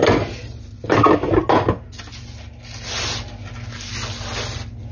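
Cast-iron tortilla press knocking a few times as its plate and handle are worked, then the crinkle of the plastic sheet as a freshly pressed masa tortilla is peeled off it.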